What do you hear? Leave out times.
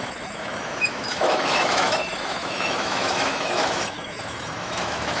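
Road traffic passing close by, cars and a lorry, a continuous rushing noise that swells and eases as vehicles go past.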